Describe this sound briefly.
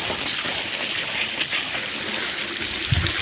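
Water from a garden hose spraying and splashing onto a motorcycle, a steady hiss of spray.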